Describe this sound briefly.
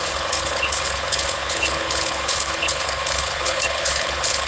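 Film projector running with a fast, even clatter and scattered crackle.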